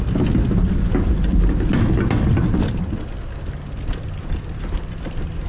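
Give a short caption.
Brompton folding bicycle being ridden: a steady low rumble of tyres and wind, with irregular sharp clicks and rattles from the bike throughout.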